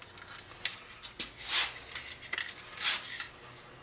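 Heavyweight insulating slot paper being pushed and rubbed into the slots of a steel motor stator: a handful of short scraping and rustling sounds.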